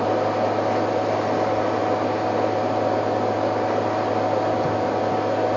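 A steady low hum with a thin higher tone and an even hiss over it, unchanging, with no distinct splashes or calls standing out.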